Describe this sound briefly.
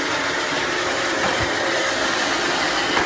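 iRobot Roomba robot vacuum running on a tile floor: a steady, even hum of its motors and brushes.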